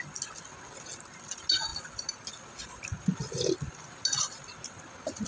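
Tableware clinking now and then during a meal, such as a utensil tapping a plate or bowl, with the sharpest clink about one and a half seconds in and another near the end.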